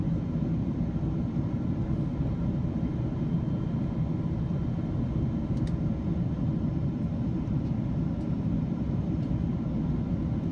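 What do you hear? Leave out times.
Steady in-flight cabin noise of a Boeing 777-300, heard from a window seat beside its Rolls-Royce Trent 800 turbofan.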